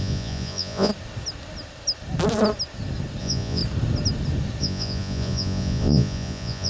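A bird's short high call repeating about three times a second, with a single louder honking call about two seconds in, over a low wind rumble.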